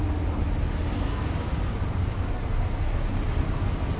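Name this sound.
crossing bell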